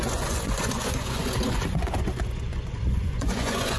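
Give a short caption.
Ready-mix concrete truck's engine running with a steady rumble while wet, gravelly concrete slides down the steel chute and pours into a post hole, with scattered clicks and knocks of stones.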